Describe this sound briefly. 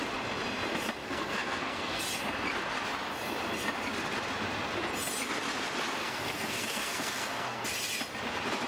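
Cars of a double-stack intermodal container train rolling past at speed: a steady, loud rumble and rattle of steel wheels on the rails.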